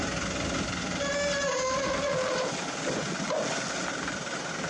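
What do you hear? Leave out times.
Kobelco SK200 excavator's diesel engine running steadily under load as its hydraulic arm lifts a tipped-over dump truck.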